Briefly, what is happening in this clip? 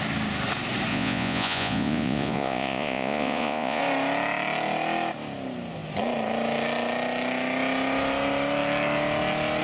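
Triumph TR7 V8 rally car's Rover V8 engine under hard acceleration, the pitch climbing through the gears and dropping sharply at each upshift, several times over.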